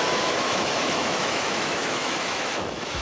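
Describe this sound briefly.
Wind rushing over the microphone of a motorcycle rider at road speed.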